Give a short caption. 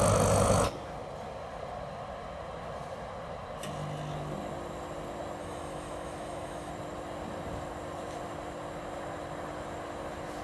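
Orion ecodan HCM10 kerosene jet heater running, its burner and fan making a steady rushing noise.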